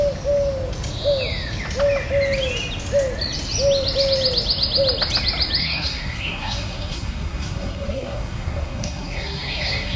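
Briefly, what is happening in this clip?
Outdoor birds chirping and calling.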